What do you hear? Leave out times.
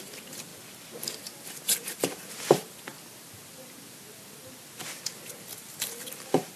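Sticky toy goo being pulled and torn apart by hand: scattered soft clicks and crackles.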